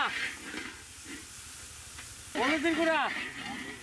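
Masala sizzling in hot oil in a large iron wok over a wood fire. A person's drawn-out vocal call sounds at the start, and another comes about two and a half seconds in.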